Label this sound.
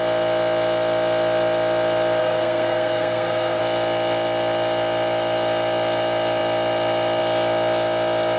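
spray gun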